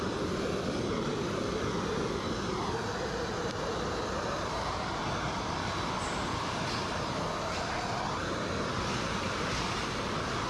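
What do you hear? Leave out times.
Handheld gas torch with its blue flame lit, running with a steady rushing roar.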